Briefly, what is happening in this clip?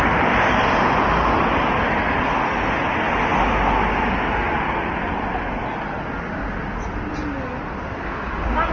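Busy city street ambience: a steady wash of road traffic from passing cars.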